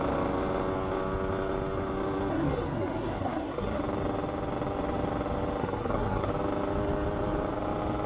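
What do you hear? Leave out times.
Yamaha RD135 two-stroke single-cylinder motorcycle engine running at road speed, with heavy wind rush on the microphone.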